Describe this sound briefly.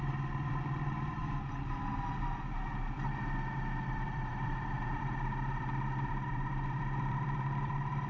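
Mercedes-Benz Vito van driving.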